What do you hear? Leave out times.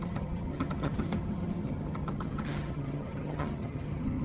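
Scania N230UD double-decker bus heard from inside while under way: its five-cylinder diesel keeps up a steady low drone, with the engine pitch rising and falling several times as the bus accelerates and changes gear.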